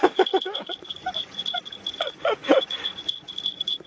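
A single high-pitched tone beeping rapidly and steadily, alarm-like, over scattered clicks and knocks.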